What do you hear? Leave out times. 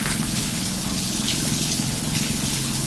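Water jet from a hose spraying onto the wet concrete floor and pooled water of a crocodile pen, a steady hiss and splatter with a low steady hum underneath.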